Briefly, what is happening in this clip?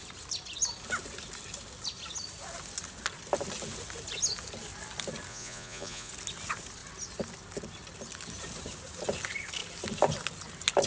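A flock of house crows feeding at clay dishes of grain: scattered short calls mixed with sharp, irregular clicks of beaks pecking at the dishes.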